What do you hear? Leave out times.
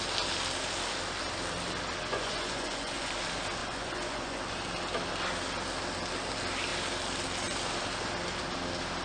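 Red amaranth greens (lal shak) sizzling steadily in oil in a nonstick wok as they are stir-fried with a wooden spatula.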